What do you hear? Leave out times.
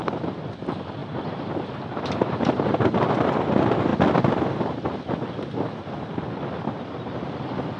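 Wind buffeting the microphone of a camera riding in a boat towed on its trailer.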